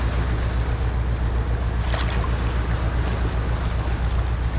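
Strong wind buffeting the microphone as a steady low rumble, with the sea washing over rocks as a hiss behind it. There is a brief scratchy rustle about two seconds in.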